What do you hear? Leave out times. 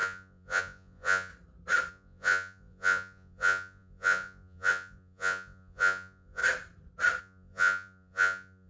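Breath of fire through an O-shaped mouth.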